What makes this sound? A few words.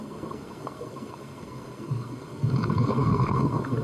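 scuba regulator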